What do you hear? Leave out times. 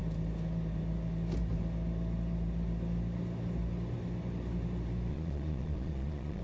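Car engine and road noise heard inside the cabin while driving, a steady low drone.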